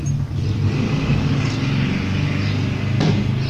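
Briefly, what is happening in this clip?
A motor vehicle engine running steadily.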